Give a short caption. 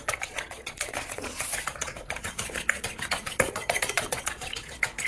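A metal fork beating raw eggs in a ceramic plate.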